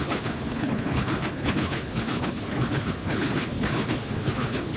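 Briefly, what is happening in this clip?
Freight cars of a manifest train rolling past and banging over railroad diamond crossings: a loud, continuous, rapid clatter of wheel impacts.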